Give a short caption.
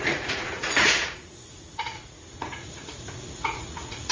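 Metal parts and hand tools clinking and tapping irregularly against the automatic transmission case as its internal parts are worked loose, with a few louder knocks.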